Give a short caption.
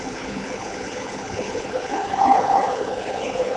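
Handheld hair dryer running steadily, blowing warm air over a long-haired guinea pig's damp fur.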